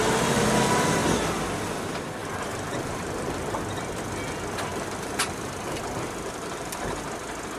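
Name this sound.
van engine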